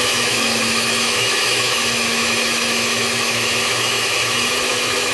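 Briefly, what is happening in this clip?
Electric countertop blender grinding soaked raw rice with coconut milk into a paste.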